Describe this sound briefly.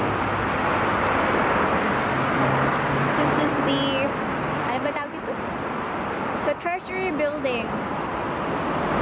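City road traffic.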